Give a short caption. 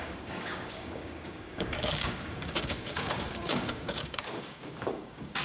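An apartment door's lock and handle being worked: a run of scattered metallic clicks and knocks.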